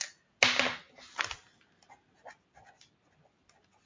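Handwriting on paper: a couple of louder scuffs in the first second and a half, then faint, short scratching strokes as figures are written out.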